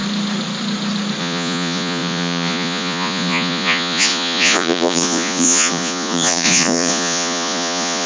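Small pickup truck's engine idling with a steady low hum. About four and a half seconds in, a German shepherd in the truck bed makes a quick run of short sounds, then two louder ones a couple of seconds later.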